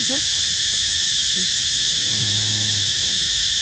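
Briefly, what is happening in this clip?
Steady outdoor insect chorus, high and unbroken.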